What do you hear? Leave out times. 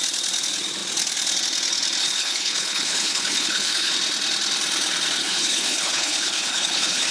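An 8 hp single-cylinder four-stroke gas engine converted to steam, running steadily with a rapid, even beat while it drives a belted induction motor as a grid-tied generator. Its exhaust steam jets out with a loud, steady hiss.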